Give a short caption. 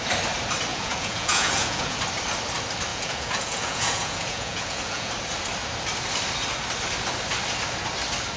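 Freight wagons of a long train rolling past, steel wheels clattering steadily over the rails, with a few sharp knocks and clanks along the way.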